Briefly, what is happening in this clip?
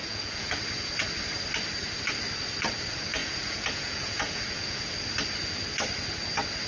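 Rhythmic hammering.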